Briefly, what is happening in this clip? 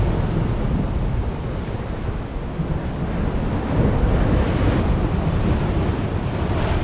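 Sea waves breaking and washing over a rocky shoreline, with wind buffeting the microphone as a low rumble.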